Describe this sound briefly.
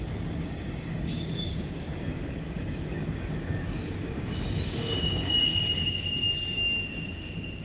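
Double-stack intermodal well cars of a freight train rolling past with a steady rumble. High-pitched wheel squeal comes and goes over it, several separate squeals at different pitches: flange squeal as the wheels take the curve.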